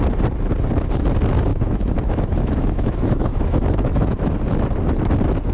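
Steady wind rush buffeting the microphone from riding a Honda Gold Wing GL1500 motorcycle at road speed, with the bike's engine and tyre noise underneath.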